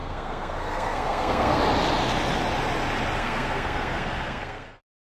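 Steady hiss of heavy rain falling, swelling to its loudest about two seconds in, then cut off abruptly about five seconds in.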